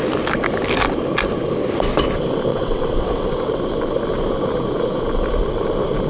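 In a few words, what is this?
cooking pot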